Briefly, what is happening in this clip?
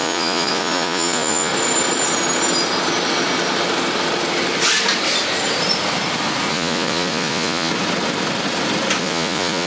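Detroit Diesel Series 50 engine and Allison transmission of a 1998 Nova Bus RTS city bus, heard from inside while riding, running steadily under the hum of the air conditioning.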